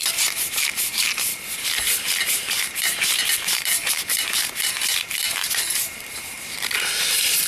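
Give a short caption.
A flashlight's screw-on end cap being twisted tight by hand: rapid scraping and ticking of the threads through most of the time.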